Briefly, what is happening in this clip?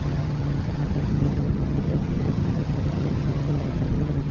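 Steady rumble of a car driving at road speed, with wind noise on the microphone and road noise mixed together.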